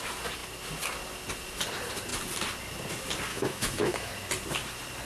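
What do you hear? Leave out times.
Footsteps and handling knocks from someone carrying a camera up carpeted stairs and along a hallway: scattered soft thumps and clicks.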